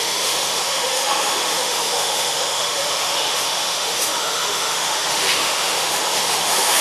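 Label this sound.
ambient noise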